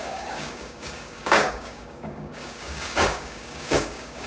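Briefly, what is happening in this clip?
Plastic poly mailer bag being handled and pulled open by hand: a few short, sharp rustles and rips.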